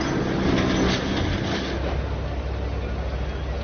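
Diesel engines of demolition machinery running, with crashing masonry and debris in the first couple of seconds. After a cut, a low steady engine rumble.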